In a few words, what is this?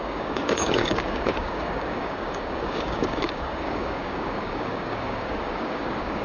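fishing gear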